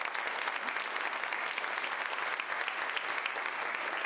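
Audience applauding: a steady round of many hands clapping at once.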